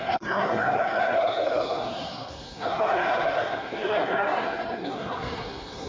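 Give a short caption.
Several voices talking and calling out in an echoing gymnasium, with a basketball bouncing on the hardwood court now and then.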